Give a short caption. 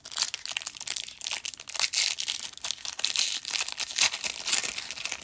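Foil wrapper of an O-Pee-Chee Platinum hockey card pack being torn open and crinkled by hand, a dense run of crackles and tearing noise.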